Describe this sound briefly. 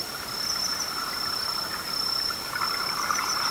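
Dawn chorus: several birds sing in bouts of quick, varied phrases over a continuous high-pitched trill.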